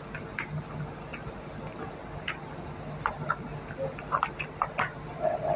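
Scattered light clicks and taps of small lamp parts being handled and unpacked, at irregular times, with the sharpest click about four and a half seconds in.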